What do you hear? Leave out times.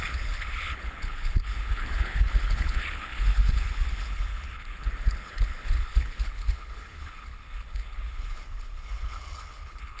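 Wind buffeting an action camera's microphone during a fast ski run, with a steady rushing hiss of skis running over packed snow.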